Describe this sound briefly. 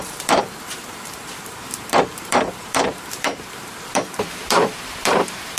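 Hammer driving a nail into a green bamboo pole.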